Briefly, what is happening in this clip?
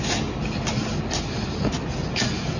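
A person eating braised pork elbow close to the microphone: chewing and mouth sounds.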